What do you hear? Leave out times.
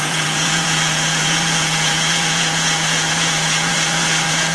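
Braun glass-jar blender motor starting and running steadily at speed, beating three raw eggs into a froth.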